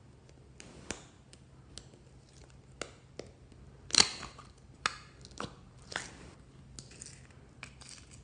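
Plastic packaging crackling and clicking as a yellow plastic slime container is handled and a clear plastic seal on it is peeled open: a string of short crackles, the loudest about four seconds in.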